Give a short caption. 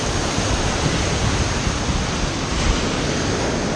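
Ocean surf washing up on a sandy beach, a steady rush with wind buffeting the microphone.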